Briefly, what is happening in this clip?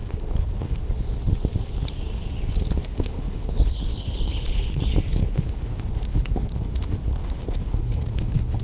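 Campfire crackling with many small sharp pops, over a steady low rumble.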